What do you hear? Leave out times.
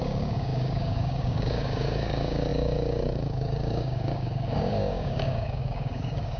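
Enduro motorcycle engines running at low speed, the nearest a single-cylinder four-stroke Husqvarna FE 501, with repeated throttle blips that rise and fall in pitch.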